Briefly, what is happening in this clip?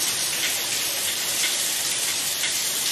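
Several showers running in a tiled shower room: a steady hiss of water spraying down onto tile, with a few faint ticks of drops.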